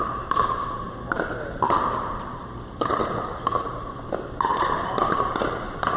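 Pickleball rally: paddles hitting the hollow plastic ball back and forth, about a dozen sharp pops at uneven intervals, each with a short ringing tail, the loudest about four and a half seconds in.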